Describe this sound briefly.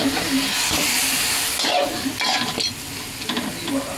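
Chicken pieces sizzling in soy sauce in a metal wok, stirred with a metal spatula that scrapes and knocks against the pan at irregular moments.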